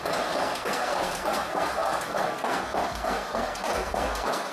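Deep Robotics X30 quadruped robot walking with a load on its back: its feet knock on the floor in an even rhythm, about three steps a second.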